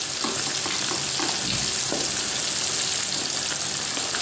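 Chicken pieces deep-frying in a pan of hot oil: a steady sizzle with scattered crackling pops.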